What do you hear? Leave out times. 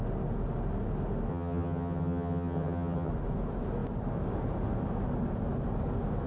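Steady road noise heard from inside a car cruising at motorway speed: an even rumble of tyres, engine and wind.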